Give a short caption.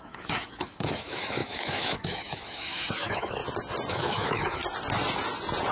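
Irregular crackling, rustling and knocking as packing materials, papers and cables are handled close to the microphone.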